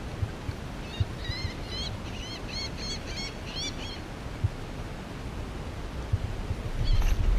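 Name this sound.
bird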